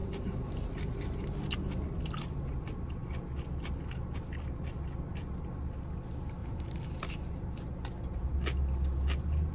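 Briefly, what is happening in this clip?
Close-up chewing of a sub sandwich, with many short wet mouth clicks, over a steady low hum in a car cabin.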